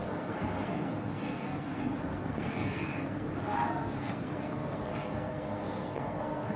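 Whiteboard eraser wiped across a whiteboard in a series of rubbing strokes.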